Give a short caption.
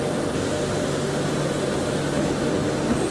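Double-deck RER electric multiple unit moving slowly through the station: wheel-on-rail rumble with a steady electric motor hum.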